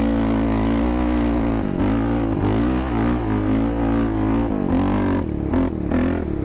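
Yamaha Raptor 700 quad's single-cylinder four-stroke engine running under hard throttle. Its pitch rises and falls as the rider works the throttle, with several short dips in the second half.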